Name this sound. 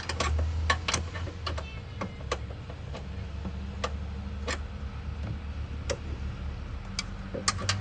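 ratchet wrench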